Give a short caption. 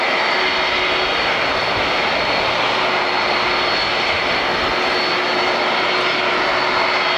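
Boeing 747-400's four GE CF6-80C2 turbofan engines at taxi power: a steady, loud jet rumble and hiss with a high whine held throughout.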